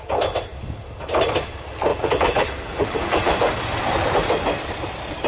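Yuri Kogen Railway YR-3000 single-car diesel railcar passing close by: its wheels clack over the rail joints in repeated groups of clicks, loudest in the middle, over a low steady rumble.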